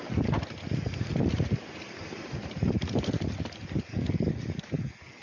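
Wind buffeting an action camera's microphone in irregular gusts as a mountain bike rolls quickly down a dirt trail, with tyre noise and light clicks and rattles from the bike.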